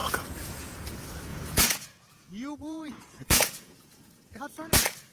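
Three shotgun shots, about a second and a half apart, with short pitched calls that rise and fall between the shots.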